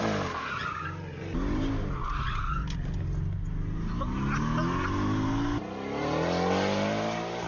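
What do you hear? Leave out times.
Porsche sports car engine revving hard in several rising and falling sweeps, with tyres squealing and skidding as the car is drifted.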